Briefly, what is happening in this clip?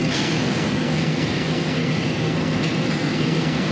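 Steady motor drone, a constant low hum like a running engine or machine.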